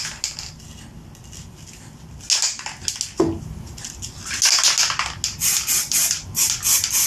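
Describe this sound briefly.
Aerosol spray-paint can being shaken in several spells.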